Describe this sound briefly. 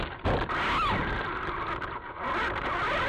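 Traxxas Rustler VXL's brushless electric motor whining as it speeds up.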